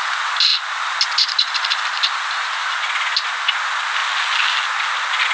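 Woodland background with a steady hiss of insects, broken in the first half by an irregular run of short, sharp clicks and chips. A single brief high chirp comes a little after the middle.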